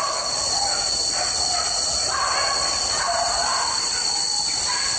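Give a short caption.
Hunting dogs barking and baying faintly during a chase, short calls repeating through the whole stretch, over a steady high hiss.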